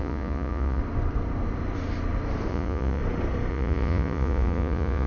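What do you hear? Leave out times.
Honda XRE 300's single-cylinder engine running steadily as the motorcycle cruises at low city speed, with wind and road noise.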